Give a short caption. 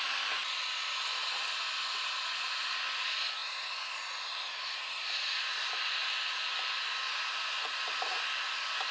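Hot air gun blowing steadily, a rushing stream of air with a thin steady whine from its fan, heating PVC pipe until it softens enough to be formed around an inserted piece. A few light knocks come from the pipe being handled.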